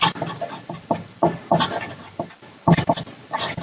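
Marker pen writing on paper: a few faint, short strokes, the loudest about three seconds in.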